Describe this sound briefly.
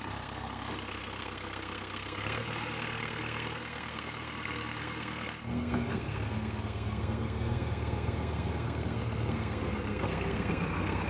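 Truck engine running steadily, broken by horn honks.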